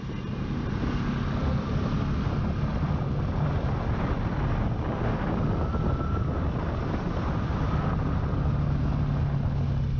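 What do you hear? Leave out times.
Motorcycle riding along a road, its engine running under a steady rush of wind on the microphone.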